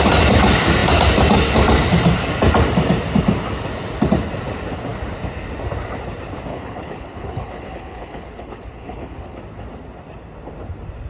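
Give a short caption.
Rapid Marine Liner electric train passing close by, its wheels clacking over the rails.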